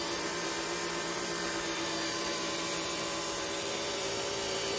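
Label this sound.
cut-off saw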